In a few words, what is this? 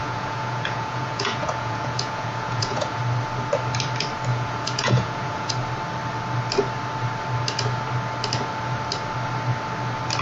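computer mouse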